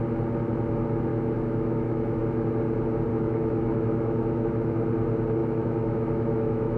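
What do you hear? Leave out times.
A steady mechanical hum made of several held tones over a light hiss, unchanging in pitch and level.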